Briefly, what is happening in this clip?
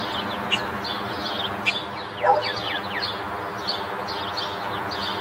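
Birds chirping in a rapid run of quick falling chirps, over a steady low hum.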